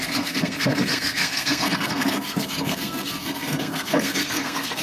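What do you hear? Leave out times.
Hand wire brush scrubbing rust off the steel body of an old wood-burning stove: continuous rapid rasping of wire bristles on metal.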